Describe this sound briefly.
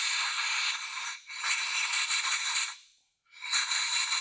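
Compressed-air blow gun hissing as it blasts drill chips out of a freshly drilled head-stud hole in an LS engine block.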